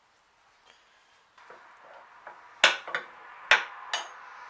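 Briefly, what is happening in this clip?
Metal parts of a Kity 642 sharpener being handled and fitted together: scattered sharp clicks and knocks of metal on a painted metal base.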